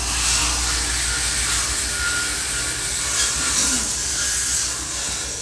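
Steady machine-shop background noise: a constant hiss over a low hum, with no distinct strikes or rhythm.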